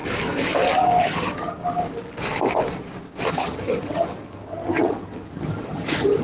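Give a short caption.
A thin plastic bag crinkling and rustling in repeated bursts as a baby monkey rummages in it, with a few light knocks.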